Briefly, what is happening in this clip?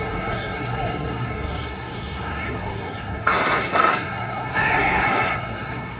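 A convoy of buses and cars passing close by with engines running, sounding sirens that glide slowly up and down and fast warbling horns.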